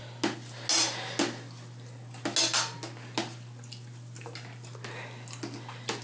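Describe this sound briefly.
Small metal spoon clinking and knocking against a plastic high-chair tray in an irregular run of sharp taps.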